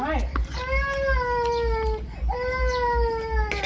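A cat meowing insistently: two long, drawn-out meows at a steady pitch, each lasting about a second and a half.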